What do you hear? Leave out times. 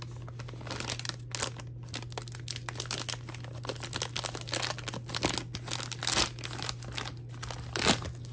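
Plastic candy bag of wrapped lollipops crinkling and tearing as it is handled and opened.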